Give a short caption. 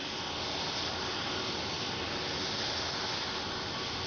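Airbus EC135 P2+ helicopter running steadily, its twin Pratt & Whitney PW206B turboshaft engines whining over the noise of the turning rotor.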